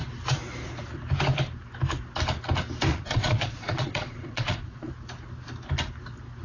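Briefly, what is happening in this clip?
Typing on a computer keyboard: irregular key clicks.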